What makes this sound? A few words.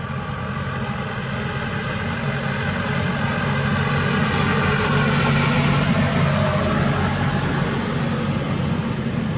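motor vehicle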